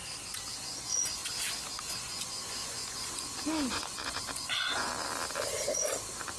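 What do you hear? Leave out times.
Steady high trill of crickets, with short, irregular sounds of a person drinking juice straight from a hollowed-out watermelon, bunched in the first two-thirds.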